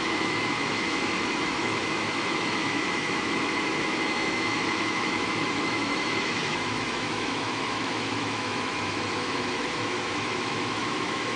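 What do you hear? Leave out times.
Micro hydro turbine (a vertical propeller turbine in a scroll casing, belt-driven to its generator) running steadily.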